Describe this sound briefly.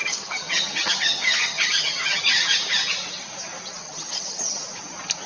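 Outdoor woodland ambience: birds give short high chirps here and there.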